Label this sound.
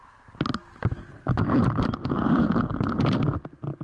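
handling noise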